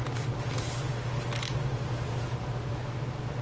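A steady low background hum, with faint light taps and rubbing from a hand pressing an inked clear stamp onto cardstock in a hinged stamping platform.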